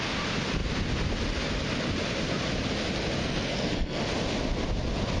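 Heavy hurricane-swell surf breaking against concrete pier pilings and washing up the beach in a steady, dense rush. Strong wind buffets the microphone.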